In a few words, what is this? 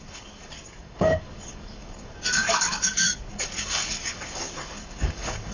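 spoon and mug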